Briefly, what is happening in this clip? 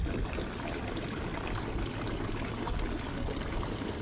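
Water pouring steadily from a public drinking fountain's spout.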